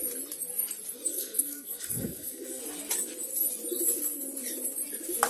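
Caged birds calling with low, wavering calls throughout, with a dull thump about two seconds in and a sharp click near the end.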